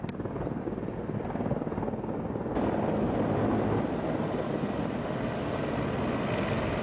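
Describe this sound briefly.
Mil Mi-24 attack helicopter flying past overhead.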